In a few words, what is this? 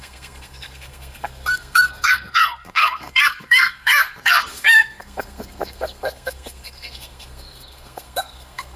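puppy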